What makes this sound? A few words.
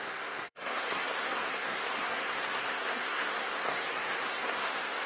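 waterfall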